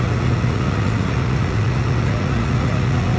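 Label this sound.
telehandler engine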